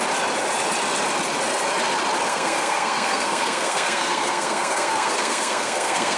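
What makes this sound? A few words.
train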